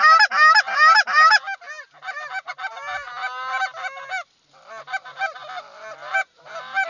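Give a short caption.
A large flock of Canada geese honking as it flies over, many calls overlapping in a continuous loud chorus with brief lulls.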